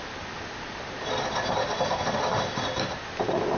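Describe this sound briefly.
Marker tip rubbing around an aluminium bottle as the bottle is turned against it on a workbench, marking a cutting line. It comes in several spells of short scraping strokes with a few light knocks.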